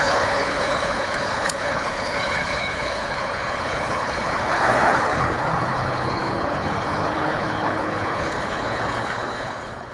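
Rear double-stack container cars of a freight train rolling away on the rails, a steady rumble of wheels on track. It fades out near the end.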